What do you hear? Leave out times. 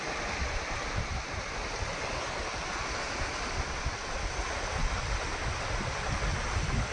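Wind buffeting the microphone in uneven gusts over a steady rushing hiss.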